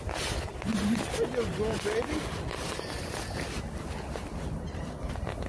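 Footsteps and rustling through grass and weeds, with a few sharp clicks from handling, about a half and two and a half seconds in. A faint voice is heard briefly in the first half.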